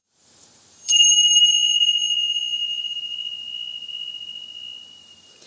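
A small bell struck once about half a second in, ringing one clear high tone that slowly fades away over about four and a half seconds.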